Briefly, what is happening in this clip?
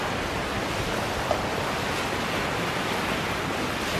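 Sea surf washing steadily among shoreline rocks, gently swelling and easing.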